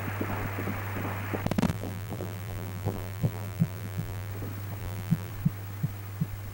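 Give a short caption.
Fetal heartbeat from a GE ultrasound scanner's pulsed-wave Doppler audio at 12 weeks' gestation.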